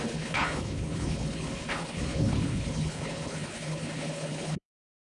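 A nylon nail brush scrubbing a wet, soapy glass shower screen: a soft, steady rubbing with two sharp knocks, about a half and one and a half seconds in. The sound cuts off abruptly to silence about four and a half seconds in.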